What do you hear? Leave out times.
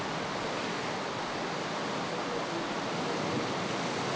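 Ocean surf breaking and washing over a black lava-rock shore.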